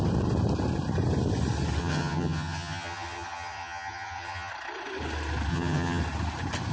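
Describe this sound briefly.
John Deere tractor engine running as its front loader lifts a round straw bale onto a trailer.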